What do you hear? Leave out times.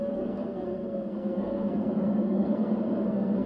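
Mercedes-Benz O 530 GL CapaCity articulated bus's diesel engine running while the bus drives, heard from inside the passenger cabin.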